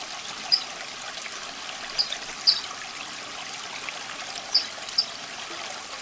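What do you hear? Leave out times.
Water trickling steadily.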